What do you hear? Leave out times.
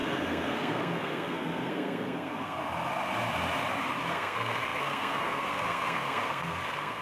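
Jet airliners on low final approach passing overhead: a loud, steady engine rumble and whine.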